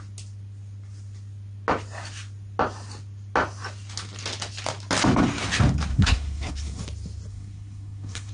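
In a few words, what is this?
handling noise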